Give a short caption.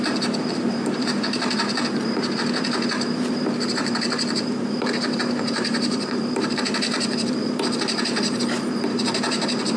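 Scratch-off lottery ticket being scratched: repeated runs of quick, faint scraping strokes as the coating is rubbed off the play area, over a steady low hum.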